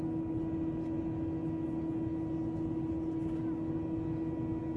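Steady engine noise of an airliner heard inside the passenger cabin, with one strong unchanging hum and fainter high tones over it.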